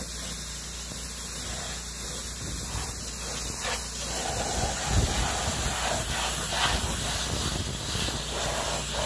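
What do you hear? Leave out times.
Pressure washer jet hissing steadily as it sprays the sheet-metal side shield of a John Deere B tractor, blasting off paint loosened by electrolysis. The sound brightens briefly now and then as the jet sweeps across the metal.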